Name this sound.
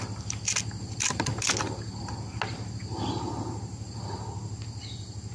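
insects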